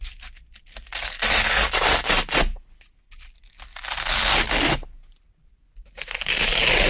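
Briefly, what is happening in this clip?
Velcro hook-and-loop pieces being peeled off a board by hand, one after another.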